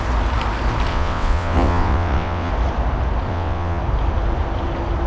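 Steady noise of a bicycle ride, with a heavy low wind rumble on the microphone and the rolling noise of the ride.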